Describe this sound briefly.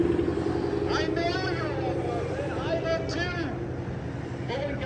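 Street traffic: car engines running and passing.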